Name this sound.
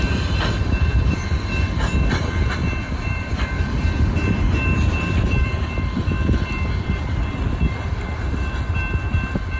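freight train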